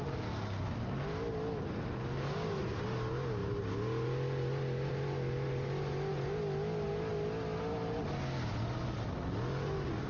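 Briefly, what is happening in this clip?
Dirt-track modified's race engine at racing speed, heard from inside the car's cockpit. The revs climb on the straights and drop each time the driver lifts for a corner, lap after lap.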